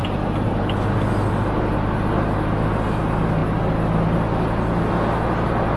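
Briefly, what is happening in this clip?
Inside the cabin of a BMW E90 328i cruising: a steady low hum from its straight-six engine on the stock exhaust, mixed with tyre and road noise.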